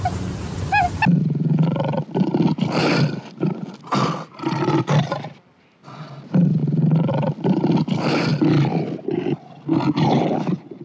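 Lion roaring and growling in two long bouts of rough, pulsing calls, with a short pause a little past midway. Before it, a quick run of high chirping calls stops abruptly about a second in.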